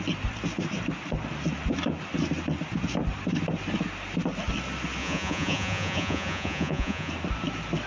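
Stone pestle grinding and knocking against a chipped stone cobek mortar, crushing a wet paste of chilies, shrimp paste and garlic, with irregular knocks about two to three a second. A steady hiss of heavy rain runs behind it.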